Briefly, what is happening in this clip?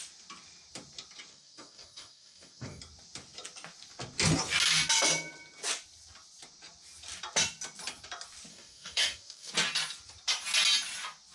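Irregular knocks, scrapes and clunks of hands handling and fitting a furnace's sheet-metal cabinet around its blower compartment.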